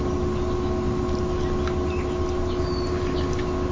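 Steady electrical background hum with low rumble, and a few faint, short high chirps and ticks scattered through it.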